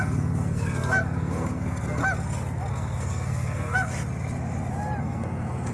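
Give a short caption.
Geese honking.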